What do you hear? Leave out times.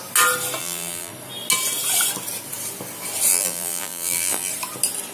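Long steel spoon stirring heating milk in a stainless steel pot, scraping and clinking against the metal. Three sharp clinks stand out.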